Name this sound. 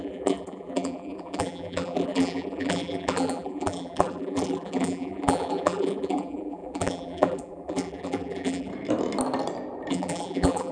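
marble run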